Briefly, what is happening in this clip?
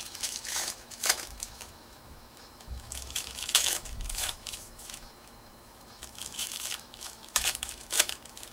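2023-24 Panini Donruss Optic basketball hobby pack wrappers being torn open and crinkled, one pack after another.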